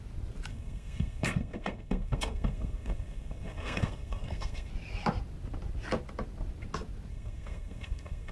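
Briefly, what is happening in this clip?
Cardboard phone box and its seal tape being handled and opened: scattered sharp clicks and taps, with soft scraping and rustling of card in between.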